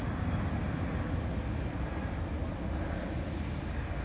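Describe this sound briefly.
Boeing 767 freighter's twin jet engines at climb power just after takeoff: a deep, steady rumble that slowly fades as the aircraft climbs away.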